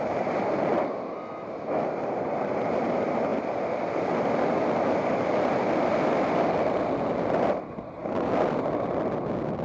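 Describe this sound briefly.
Wind noise from the airflow of a paraglider in flight, rushing over the pilot's pod harness and the camera microphone. It is steady, swelling and easing with the turns and gusts.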